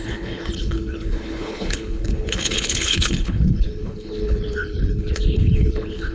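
Light metallic clinking and rattling of fishing hooks and tools as a lure is worked free, with scattered clicks and a louder rattle about two and a half seconds in, over a steady low hum.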